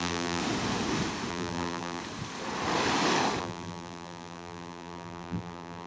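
Seawater rushing through a blowhole in lava rock: a steady wash of surf, louder for about a second around two and a half seconds in as the hole surges up and foams, then quieter as the water drains back.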